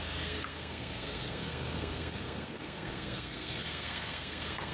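Battered vegetable-stuffed tofu deep-frying in hot oil in a frying pan: a steady sizzle, with a couple of sharp pops.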